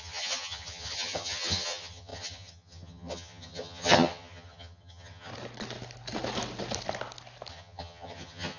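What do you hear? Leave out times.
Clear plastic wrapping crinkling and tearing as it is pulled off a perfume box, in quick irregular crackles.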